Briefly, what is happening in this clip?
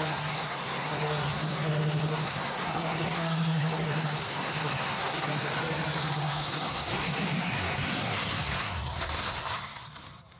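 Tri-ang R.357 Class 31 model diesel locomotive running on OO gauge track: its electric motor and wheels give a steady, pulsing hum over a hiss.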